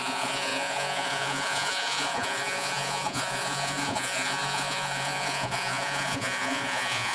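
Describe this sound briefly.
Holden VS Commodore wagon's V6 engine held at high revs through a burnout, rear tyres spinning.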